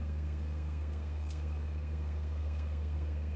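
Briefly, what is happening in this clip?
A steady low mechanical hum, with a few faint clicks.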